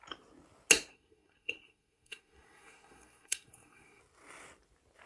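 Close-up mouth sounds of a person chewing marinated herring and onion: soft wet chewing with scattered sharp clicks, the loudest about a second in.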